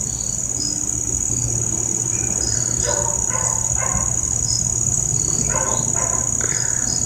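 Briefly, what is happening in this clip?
Night insect chorus, such as crickets: a faint, steady, high-pitched drone.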